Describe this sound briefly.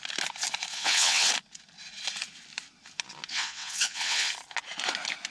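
Irregular crinkling and rustling of something being handled and rummaged through, in short uneven bursts.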